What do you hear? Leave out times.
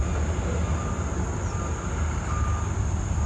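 Evening outdoor ambience.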